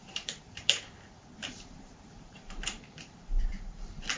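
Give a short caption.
Scattered small metallic clicks and clinks of hands working at a mountain bike's handlebar controls and cables, during a cable replacement.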